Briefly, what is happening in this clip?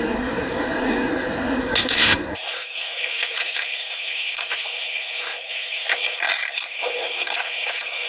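Stick (arc) welding.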